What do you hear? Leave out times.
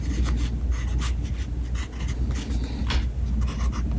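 Pencil scratching on paper in many quick, short shading strokes, faint.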